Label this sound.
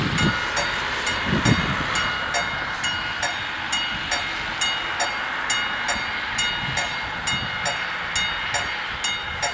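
crossing bell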